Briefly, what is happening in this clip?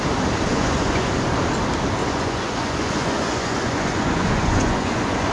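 Sea surf washing and breaking over a rocky shoreline in a continuous rush.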